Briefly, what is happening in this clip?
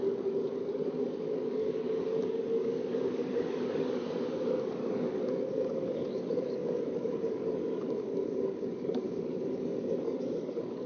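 Steady rolling noise of a bicycle ridden along a paved bike path beside road traffic.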